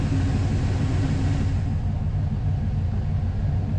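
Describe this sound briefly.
A street rod's carbureted engine running with a deep, steady rumble while the car drives at low speed, heard from inside the stripped, roll-caged cabin.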